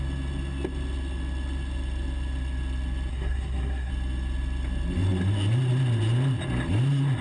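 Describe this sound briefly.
VW Polo NEZ 1600 rallycross car's 1.6-litre engine heard inside the bare cabin: it idles steadily.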